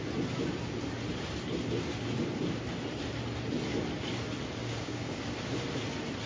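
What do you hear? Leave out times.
Trains running on the rails with a steady rumble.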